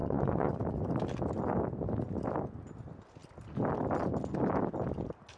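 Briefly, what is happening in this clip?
Footsteps on rock and gravel with the click of trekking poles, as climbers walk uphill: a run of uneven scrapes and crunches with sharp ticks between them.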